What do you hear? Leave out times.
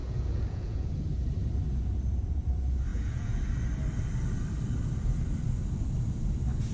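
Electric trains running on the tracks.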